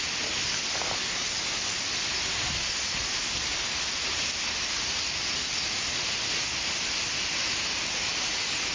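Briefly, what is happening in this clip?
A huge flock of common starlings calling all at once as they gather at their roost trees, blending into a steady, dense high-pitched hiss in which no single call stands out.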